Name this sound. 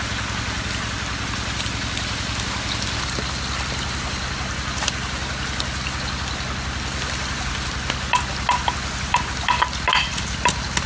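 mortar and pestle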